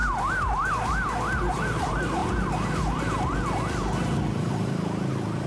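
A tour bus's telolet horn sounding a fast siren-like wail that sweeps up and down, about three times a second. It grows fainter over the last few seconds, over a low rumble of traffic.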